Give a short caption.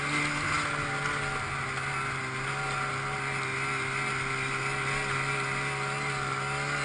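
Snowmobile engine running while under way.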